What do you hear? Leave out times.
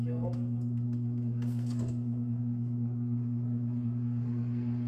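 A loud, steady low electrical hum, like a motor or appliance.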